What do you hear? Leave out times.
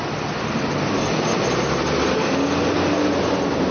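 Road traffic heard from a stationary tram.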